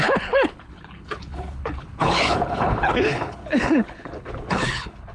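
A horse coughing several times in separate bursts, as if it had swallowed water the wrong way while drinking.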